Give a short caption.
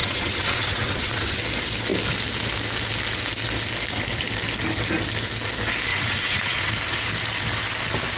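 Ground-beef hamburger steak patties frying in a cast-iron skillet, a steady sizzle, with a few faint ticks of a fork turning them.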